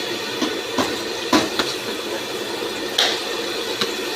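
Battered fish deep-frying in hot oil in a large iron karahi over a gas burner, a steady sizzle. A metal spoon gives a few sharp knocks against the pan and tub, the loudest about one and a half seconds in and another just after three seconds.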